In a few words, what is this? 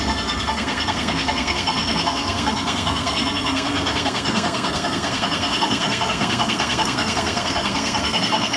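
model locomotive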